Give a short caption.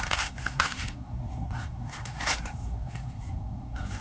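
Paper rustling and crinkling in irregular short bursts as hands handle craft paper pieces and slide them into paper pockets.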